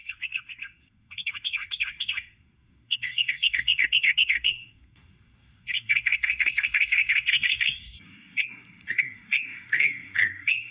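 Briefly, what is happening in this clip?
Yellow-vented bulbul (trucukan) calling.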